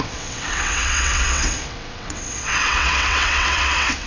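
Small brushed DC motor with a plastic propeller whirring faintly in two bursts of about a second each, switched on by a push button through a BC547 transistor driver running from a 9 V battery. A short click comes just before each burst.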